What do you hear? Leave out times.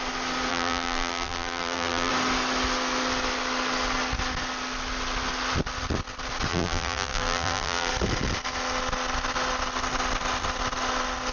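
John Deere 6715 diesel engine running steadily on its newly installed injection pump.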